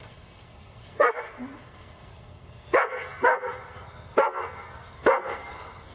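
A dog barking: six sharp single barks, the first on its own, then a quick pair and roughly one a second after that.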